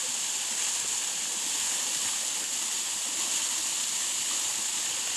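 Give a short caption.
Steady rush of a waterfall pouring into a rock pool, with the splashing of a person swimming through the water.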